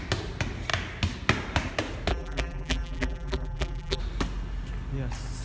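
Quick footsteps hurrying down concrete stairs, about three to four steps a second, over a steady low rumble.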